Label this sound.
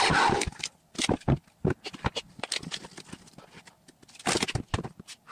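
miter saw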